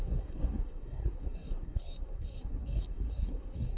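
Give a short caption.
Wind buffeting the camera microphone in paraglider flight, a steady low rumble.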